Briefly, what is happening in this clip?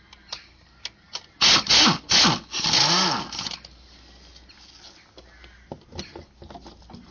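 Power tool on a long socket extension undoing the 13 mm bolts that hold a front-wheel-drive van's driveshaft to the gearbox, running in short bursts.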